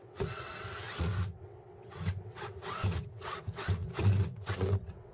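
Cordless drill driving a long drywall screw through a pre-drilled pressure-treated 2x4 into a ceiling rafter. It makes one continuous run of about a second, then a quick string of short trigger bursts as the screw is driven home.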